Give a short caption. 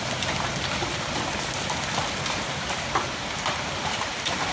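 Heavy rain pouring down steadily, with scattered sharp taps of drops striking a nearby surface.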